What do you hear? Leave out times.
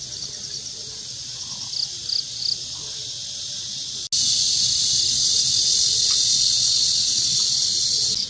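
Summer insect chorus.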